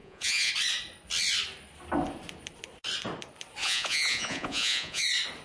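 A white cockatoo giving a run of harsh, high-pitched screeches, about six or seven short calls in quick succession.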